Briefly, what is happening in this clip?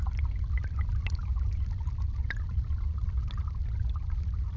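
River current flowing over rocks, heard from under the water's surface: a steady low rumble with many small clicks and ticks scattered through it.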